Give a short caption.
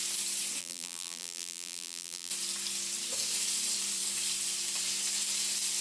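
Paneer cubes sizzling steadily in hot coconut oil, the sputter driven by the little water the fridge-stored paneer gives off. A steady low hum runs underneath, with now and then a faint tick as the cubes are turned.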